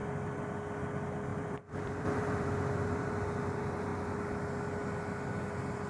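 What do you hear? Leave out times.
Large engine of the bore-drilling equipment running steadily at constant speed behind its cooling grille, with a steady whining tone over the engine noise.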